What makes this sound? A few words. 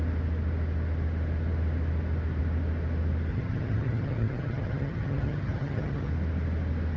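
machine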